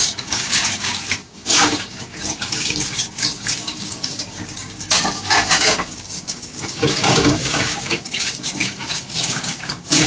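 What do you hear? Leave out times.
Water splashing and trickling in a plastic bucket of live mentarang clams, coming in irregular louder spurts over a steady hiss.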